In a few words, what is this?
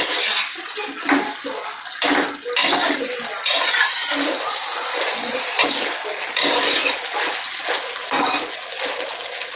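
spatula on wok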